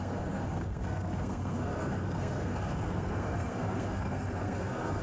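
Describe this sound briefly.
Truck-mounted mud rotary water-well drill rig running steadily: a low, even engine note under a rough mechanical rumble.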